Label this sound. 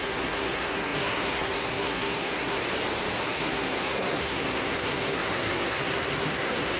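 air noise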